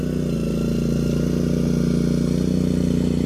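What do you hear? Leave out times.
Boxer 320 mini skid steer's engine running steadily close by.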